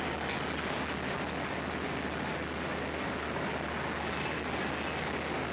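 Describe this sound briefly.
ALCO diesel locomotive engine running steadily with a constant low hum, heard close beside the coupling.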